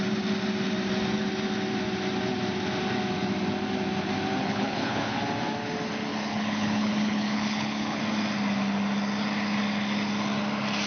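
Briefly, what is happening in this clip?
John Deere self-propelled forage harvester and the tractor running alongside it, diesel engines and chopping machinery running steadily while harvesting maize for silage.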